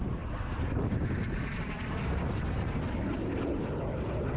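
Jet aircraft flying past overhead at an airshow: a loud, steady roar of engine noise.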